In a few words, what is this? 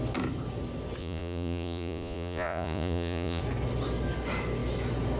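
dog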